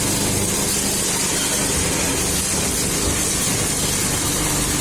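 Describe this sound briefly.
A large engine-driven machine running steadily.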